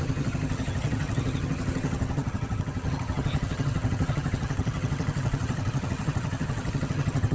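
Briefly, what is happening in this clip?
Dirt bike engine idling close by, a steady, even beat that does not rise or fall.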